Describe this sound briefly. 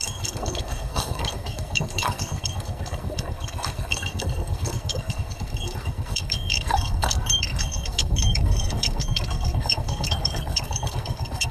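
Small outrigger fishing boat's engine running at idle, with a low steady rumble.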